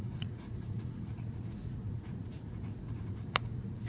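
Pencil writing on lined notebook paper, a soft scratching. Near the end comes one sharp click as the pencil lead snaps from being pressed too hard.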